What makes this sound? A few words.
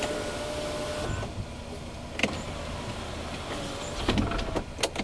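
car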